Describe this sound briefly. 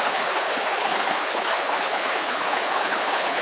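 Steady rush of a rocky mountain stream and its waterfall cascades.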